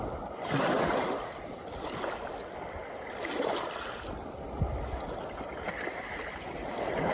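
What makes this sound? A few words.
sea waves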